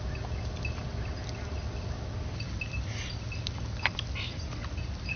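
Small clicks, taps and short scrapes of a knife cutting a lime and of things set down by a coconut-shell bowl, over a steady low rumble. Faint short high chirps come now and then.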